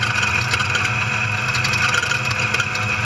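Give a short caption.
Off-road desert race car's engine running steadily at speed, heard from inside the cab as a constant drone, mixed with road noise and short knocks and rattles from the rough dirt track.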